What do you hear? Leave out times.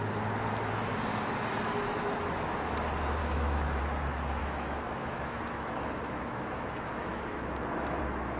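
Engine noise of an approaching aircraft.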